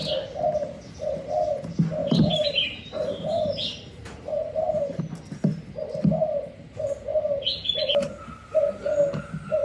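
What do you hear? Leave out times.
Birds calling.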